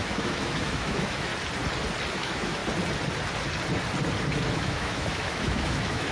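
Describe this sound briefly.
Steady rain falling on leaves and a wet paved yard.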